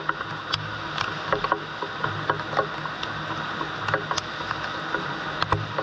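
Water running and splashing from a large PVC pipe, with sharp knocks and clatter of plastic pipe sections being handled and set down.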